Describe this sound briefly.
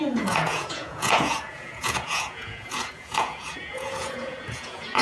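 Chef's knife slicing ginger on a cutting board: irregular sharp knocks of the blade hitting the board.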